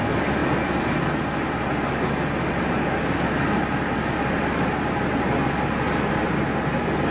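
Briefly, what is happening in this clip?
A bus on the move, its engine and tyres making a steady, even running noise with no distinct events.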